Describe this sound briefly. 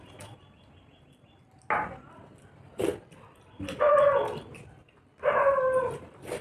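A dog barking repeatedly.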